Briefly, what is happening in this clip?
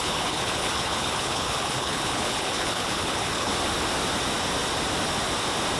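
JetCat model jet turbine running at speed in flight, heard close up from on board the airframe: a loud, steady roar mixed with airflow rush, with a high turbine whine running through it.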